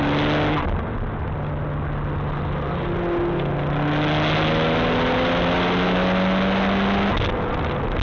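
Mitsubishi Lancer Evolution wagon's engine pulling hard on track, heard inside the car over a loud rush of wind and road noise. The revs climb steadily through one long gear, with an upshift about a second in and another near the end.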